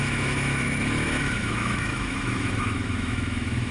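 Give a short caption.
ATV engine running while riding along a dirt trail, with a steady drone and its pitch rising and falling a few times with the throttle.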